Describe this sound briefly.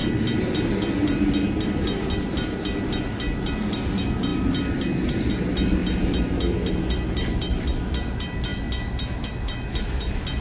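Freight train cars rolling past a grade crossing.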